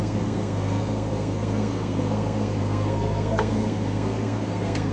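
Diesel engine of a JCB backhoe loader running steadily under load as it works its bucket loading wheat, a constant low drone with a few faint knocks.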